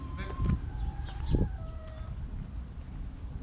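Backyard hens giving drawn-out, level-pitched calls, several overlapping notes in the first half, over a low rumble with a couple of dull thumps.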